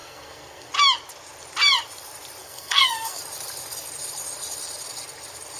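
A bird calling five times over about four seconds, each call short and falling in pitch, followed by a faint steady hiss.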